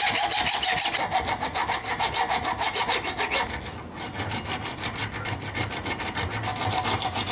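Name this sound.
file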